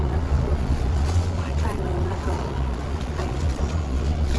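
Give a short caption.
A bus's engine and road noise, a steady low rumble heard from inside the passenger cabin, under a woman talking.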